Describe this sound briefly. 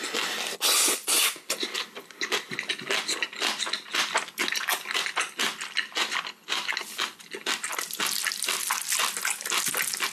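Close-miked eating of spicy bibimbap: a steady run of wet clicks and squishes.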